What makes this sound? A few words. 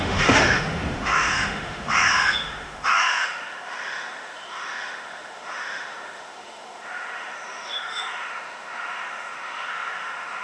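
birds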